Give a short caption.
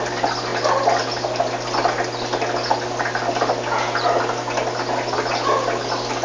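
Electrolux 13 kg washing machine running: an irregular patter and splashing of water over a steady low hum.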